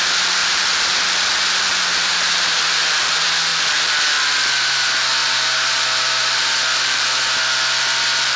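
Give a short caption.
Formula F2000 race car's engine heard from the open cockpit, running hard at steady revs held down to about 5000 rpm by an electrical glitch.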